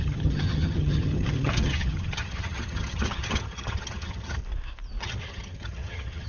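Mountain bike rolling down a rocky dirt trail: tyres crunching over stones and loose ground, with many quick clicks and rattles from the bike over a steady low rumble.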